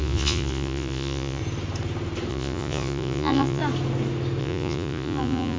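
A small engine running steadily with a low, even hum, with short voice sounds about halfway through and again near the end.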